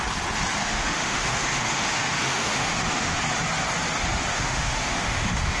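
Wall-mounted terrace water fountain running, with water falling steadily from three spouts into a stone trough: a continuous splashing hiss with a low, uneven rumble underneath.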